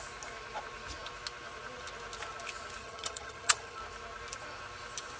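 Small scattered clicks and scratches of fingers handling a boost converter board and its wires at the screw terminals, with one sharper click about three and a half seconds in, over a faint steady hum.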